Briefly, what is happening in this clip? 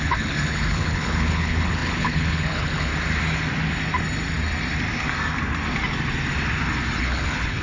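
City street traffic: steady road noise of cars passing.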